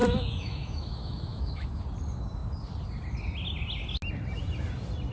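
Woodland ambience: a steady low rumble with faint bird chirps. An insect buzzes close to the microphone at the start and fades out within half a second. A sharp click comes about four seconds in.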